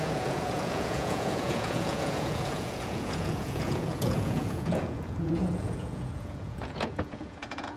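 Vehicle rumbling with metallic rattling and clanking, and a few sharp knocks around four and a half to six and a half seconds in, fading near the end.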